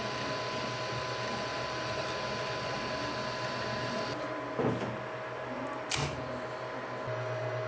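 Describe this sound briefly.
FDM 3D printer running, its fans giving a steady whirring hiss with a steady hum of tones. Sharp plastic clicks come a dozen or so times as printed parts are handled and picked off the print bed.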